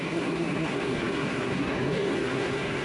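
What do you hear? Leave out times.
Workhorse upright vacuum cleaner running steadily while it is pushed back and forth over carpet, a continuous motor drone whose hum swells and eases slightly with the strokes.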